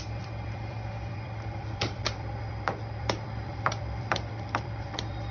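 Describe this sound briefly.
Wet clay slapped and patted by hand on a wooden board, a dozen or so irregular smacks as a lump is kneaded and shaped, over a steady low machine hum.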